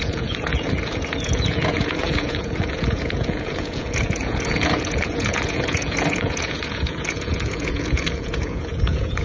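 Bicycle tyres rolling over a gravel path: a steady crunching with many small clicks and rattles, over a low rumble.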